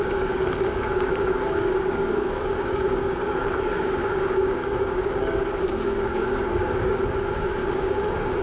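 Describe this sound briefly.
Bicycle tyres rolling steadily over a gravel road, a continuous even rolling noise mixed with wind on the microphone.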